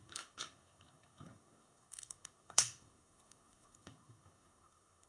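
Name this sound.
K'nex pieces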